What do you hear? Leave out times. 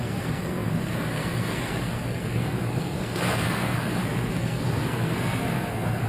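Ice hockey rink ambience.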